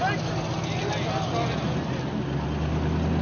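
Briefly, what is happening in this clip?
A vehicle engine idling steadily under several people talking.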